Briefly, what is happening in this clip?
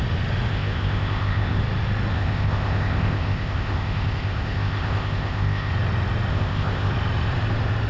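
Motorcycle engine running steadily while riding, a constant low hum under an even rush of wind noise on the microphone.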